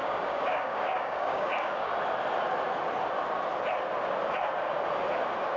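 Dogs barking in five short, sharp barks, two or three close together near the start and two more about three and a half seconds in, over the steady hubbub of a busy exhibition hall.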